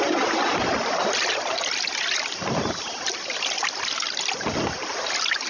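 Water trickling and splashing, with a few sharper splashes scattered through.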